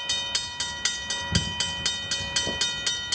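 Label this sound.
crossing bell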